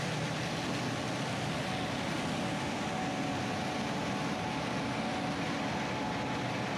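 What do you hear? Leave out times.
Steady, even noise of heavy farm machinery running: a combine harvesting corn, with a tractor and grain cart running alongside.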